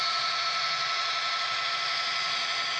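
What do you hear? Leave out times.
Model freight train of hopper wagons running past, a steady mechanical drone with held tones over a haze of hiss.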